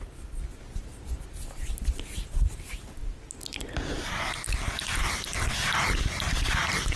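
Dry mouth sounds close to a microphone: soft clicks and smacks with breathy hisses, growing dense from about halfway. Low thumps come before that, the loudest just before the midpoint.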